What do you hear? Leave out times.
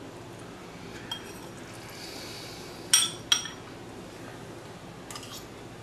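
A metal utensil clinking against a bowl while mac and cheese is scooped up: about six short ringing clinks.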